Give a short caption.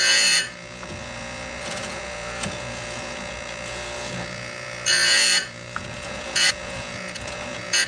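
Oregon electric bench chainsaw-chain grinder running with a steady hum.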